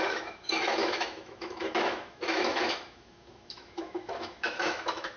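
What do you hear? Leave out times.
Metal kitchen utensils and cookware clattering.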